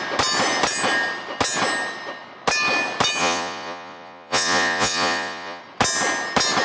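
Glock 26 9mm pistol fired in quick pairs, about ten shots, each answered by the ringing clang of struck steel targets.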